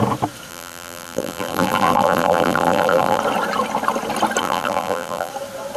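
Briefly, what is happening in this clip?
A scuba diver's regulator breathing, heard underwater.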